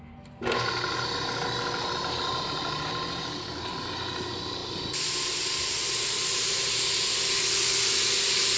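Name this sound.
power sprayer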